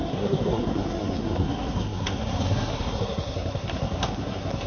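Motorcycle engine running at low revs and easing down toward idle as the bike rolls slowly to a stop, with scattered light clicks over it.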